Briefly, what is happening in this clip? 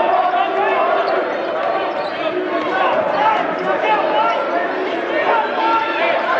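Live basketball game sound in an indoor arena.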